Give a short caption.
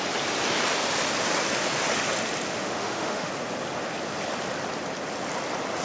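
Small sea waves breaking and washing up a sandy beach.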